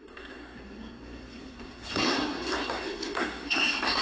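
Table tennis ball hits in a rally, the ball striking paddles and the table. After a faint hum of hall noise, sharp ringing pings start about two seconds in and come a few per second.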